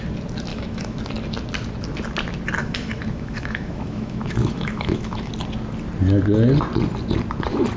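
A French bulldog chewing and licking food off a plate and the floor: many quick wet smacks and clicks. About six seconds in, a short, louder low voice-like sound cuts in, with another brief one near the end.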